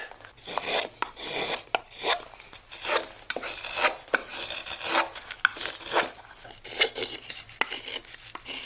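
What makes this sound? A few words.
wood carving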